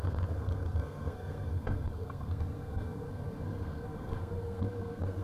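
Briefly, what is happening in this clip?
Riding noise picked up by a bicycle-mounted camera: a steady low rumble of tyres on the concrete path and wind over the microphone, with frequent knocks and rattles as the bike rolls over bumps and slab joints. A faint steady whine runs underneath.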